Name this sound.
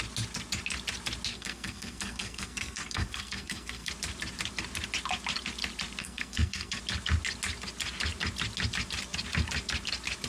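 egg whisking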